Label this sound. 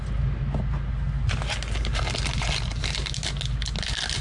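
card pack wrapper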